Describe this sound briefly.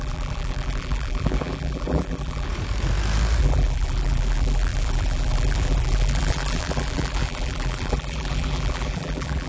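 World War II Willys Jeep's four-cylinder engine running as the Jeep drives slowly over a muddy off-road track, heard from on board.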